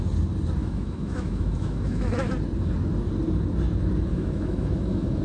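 A steady low buzzing hum, with a faint brief sound about two seconds in.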